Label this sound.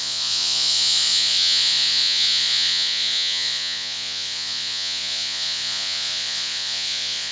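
model train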